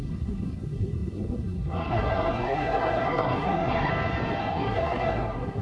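Norfolk Southern freight locomotive's horn sounding one long blast of about three and a half seconds, starting about one and a half seconds in, as the train nears the grade crossing. A steady low rumble runs underneath.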